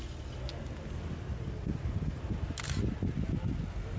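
Handheld camera being moved: low rumble with a run of short bumps of handling noise from about halfway through, and one sharp click near three seconds in.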